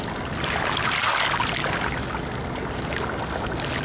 Ouistreham, France - Rocks, Ouistreham, France
Water along the rocks at Ouistreham, France
1 May 2016, 15:30